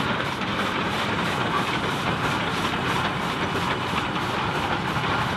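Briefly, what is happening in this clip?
Heisler geared steam locomotive running past with its train, a steady working sound with a rapid, even beat.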